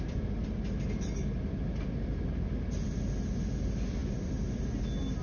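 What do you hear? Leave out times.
Heavy vehicles running in a steady low rumble.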